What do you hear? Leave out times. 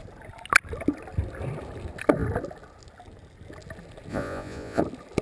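Water churning and bubbling around the microphone underwater, with irregular gurgles and scattered sharp clicks and knocks.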